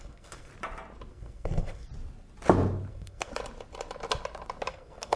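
Handling noise: light clicks, knocks and rustles of a plastic steam inhaler and its power cord being turned over in the hands.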